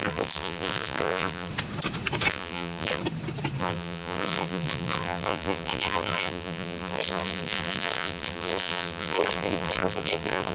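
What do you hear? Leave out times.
Steel clamping hardware on a milling machine table being handled and fitted: irregular metallic clinks, taps and knocks of step clamps, studs, nuts and setup blocks, a few sharper strikes ringing briefly.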